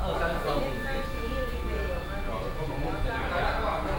Guangming St., Xindian Dist., New Taipei City - In the restaurant
In the restaurant